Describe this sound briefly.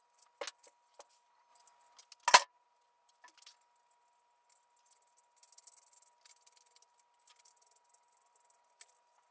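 Scattered metallic clinks, taps and rattles of hand tools and bolts on a Honda K20A3 aluminium cylinder head as the camshaft bearing-cap bolts are fitted.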